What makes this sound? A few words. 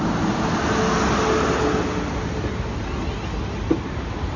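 train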